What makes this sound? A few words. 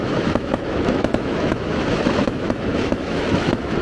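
fireworks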